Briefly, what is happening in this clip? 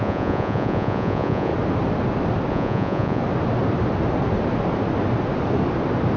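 Creek water rushing steadily over rocks in a small riffle, an even, unbroken rush.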